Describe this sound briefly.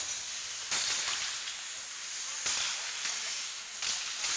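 Ice hockey skate blades scraping and hissing on the ice.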